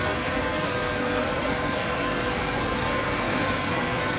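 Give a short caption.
Margarine production-line machinery, including a refrigeration compressor unit, running steadily: a constant drone with several steady whining tones over it.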